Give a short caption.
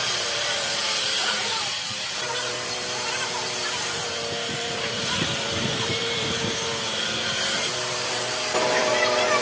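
Moulding sand being scraped and smoothed by hand and with a flat metal slick around a ship-propeller pattern in a sand-casting mould, with a steady hum underneath.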